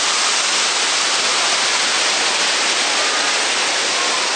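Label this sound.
waterfall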